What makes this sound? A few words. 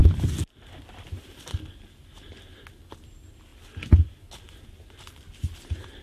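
footsteps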